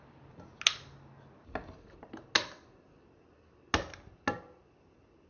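Five sharp clicks and knocks of cookware being handled: a white Neoflam FIKA pan on a cooktop and its detachable clip-on handle being clicked on and taken off. The loudest knock comes a little over half a second in.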